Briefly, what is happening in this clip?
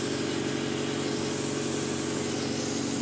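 Steady drone of the plasma-spraying booth's equipment running, with several steady low tones over a constant rushing noise.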